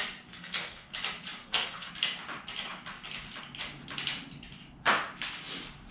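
Short metallic clicks and taps of a 6 mm Allen wrench turning out a mountain bike's thru-axle, about two a second, with two louder knocks in the second half.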